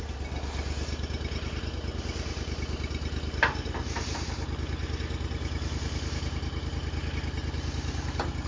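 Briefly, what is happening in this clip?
Honda engine of a portable bandsaw sawmill running steadily, with a few light knocks and clinks here and there.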